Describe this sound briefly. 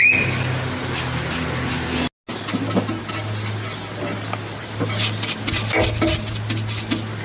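Wild birds calling.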